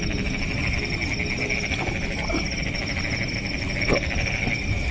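Night chorus of frogs and insects in a flooded rice paddy: a steady, finely pulsing trill with a thinner, higher buzz above it, unbroken throughout.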